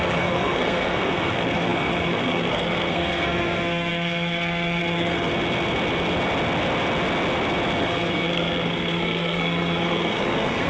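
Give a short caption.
Small radio-controlled model plane in flight, heard from a camera on its wing: its motor and propeller make a steady whine under a heavy rush of wind over the microphone.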